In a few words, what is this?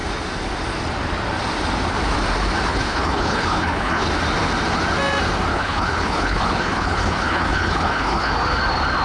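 police siren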